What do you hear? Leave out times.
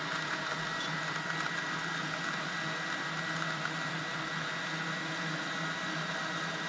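Countertop blender running at a steady speed, blending a liquid ceviche marinade of lime juice and fish.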